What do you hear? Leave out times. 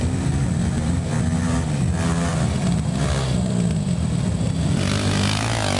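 Sport quad (ATV) racing engines revving hard as the quads race past on a dirt track.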